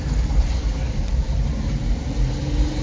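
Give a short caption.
Busy street ambience: a steady low rumble of traffic and motorcycles, with faint voices of passers-by.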